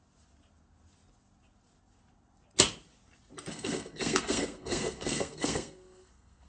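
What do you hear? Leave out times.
Sewing machine stitching through dress fabric in two short runs.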